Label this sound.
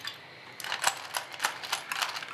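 toy bricks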